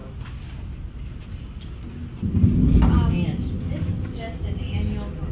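Soft, scattered voices in a meeting room, with a loud low rumble starting about two and a half seconds in and fading over a second or so.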